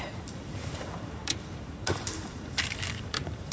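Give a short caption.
Go stones clicking on a wooden board: a handful of sharp single clicks spaced irregularly.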